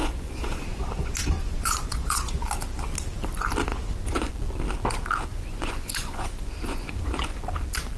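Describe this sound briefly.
Close-miked eating: raw cucumber slices bitten and chewed, with many short, crisp crunches scattered throughout.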